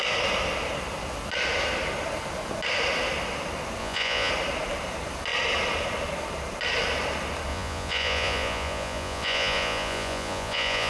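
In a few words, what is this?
knocking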